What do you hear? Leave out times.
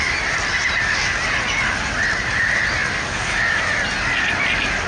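Continuous chorus of many birds calling at once: a dense mass of short overlapping calls.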